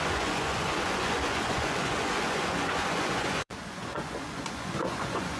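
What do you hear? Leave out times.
Steady rush of a waterfall and flowing stream.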